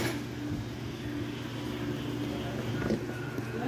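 Refrigerator running with a steady low hum. There is a sharp knock right at the start and a smaller one about three seconds in.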